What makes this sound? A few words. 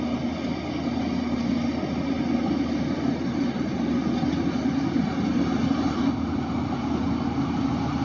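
diesel engine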